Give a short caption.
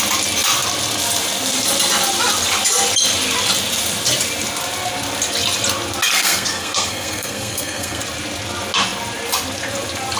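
Mustard-paste gravy with hilsa fish sizzling and bubbling in a wok, with a steady hiss and a scattering of sharp clinks against the pan.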